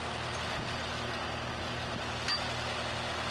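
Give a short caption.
Farmall tractor engine running steadily.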